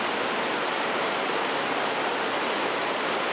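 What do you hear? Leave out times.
Double-stack intermodal freight cars rolling across a steel trestle bridge: a continuous, even rush of wheel and rail noise with no horn or engine note.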